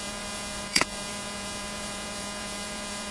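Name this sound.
mouse click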